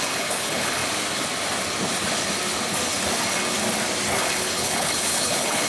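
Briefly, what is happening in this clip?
Historic Lisbon electric tram, car 541, running on its street rails as it passes close by, its wheels rumbling and clattering on the track.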